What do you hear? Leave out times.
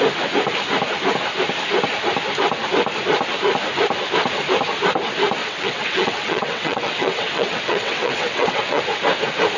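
Hand saw cutting through a wooden board in quick, even back-and-forth strokes.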